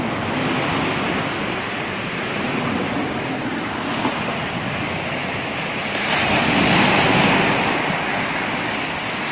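Waves washing up on a sandy beach, a steady rush that swells louder twice, about five and a half seconds in and again near the end.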